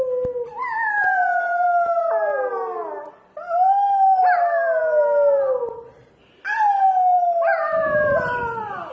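Small dog howling: several long howls, each sliding downward in pitch.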